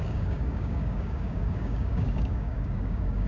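Steady low road and engine noise of a moving car, heard from inside the cabin.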